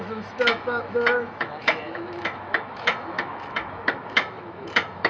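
Hand socket ratchet clicking in a steady rhythm, about three clicks a second, as a bolt on the mower is worked loose or tightened.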